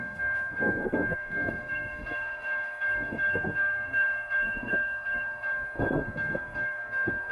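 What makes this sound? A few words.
crossing bell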